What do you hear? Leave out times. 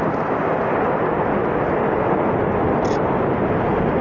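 The Antonov An-22's four Kuznetsov NK-12 turboprops with contra-rotating propellers running steadily as the aircraft rolls along the runway: a dense, even drone.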